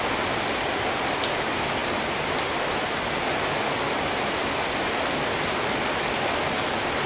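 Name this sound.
rain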